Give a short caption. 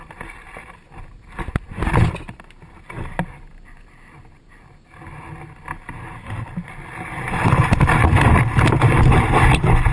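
Rustling and scraping handling noises around a landing net.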